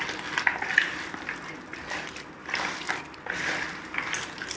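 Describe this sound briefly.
A bare hand squeezing and turning chicken wings in a thick spice-and-egg marinade in a plastic tub.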